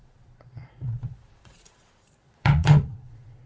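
Handling sounds: a few light knocks and taps, with two sharper knocks close together about two and a half seconds in.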